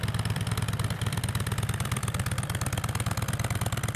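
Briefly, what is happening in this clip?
Harley-Davidson Dyna Fat Bob's 96-cubic-inch fuel-injected Twin Cam V-twin idling steadily.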